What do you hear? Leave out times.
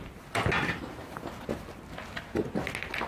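Footsteps and scuffs on a floor strewn with dirt and rubble.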